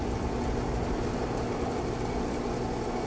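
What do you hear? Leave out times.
Water heating in a kettle for hand-drip coffee: a steady hiss with a low hum, not yet at the boil.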